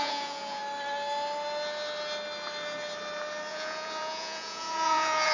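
Foam-board RC pylon-racer model airplane flying past, its motor and propeller making a steady droning whine. It comes close twice, once just after the start and again about five seconds in, and each time its pitch drops as it goes by.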